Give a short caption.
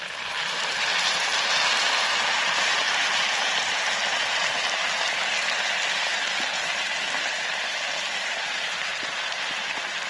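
Chopped vegetables frying in a pan.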